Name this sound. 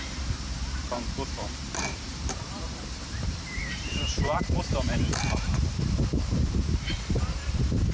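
barbell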